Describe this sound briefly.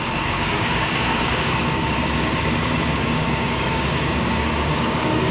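MAN D0826 LOH inline-six turbo-diesel of a MAN Lion's Classic city bus running as the bus drives, heard from inside the cabin.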